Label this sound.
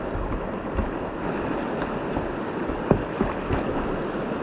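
river rapids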